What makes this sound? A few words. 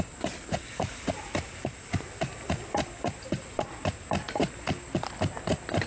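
grilling snails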